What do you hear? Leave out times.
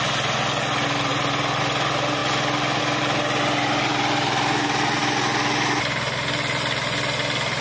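Kirloskar combine harvester running steadily with a constant engine drone and machinery hum.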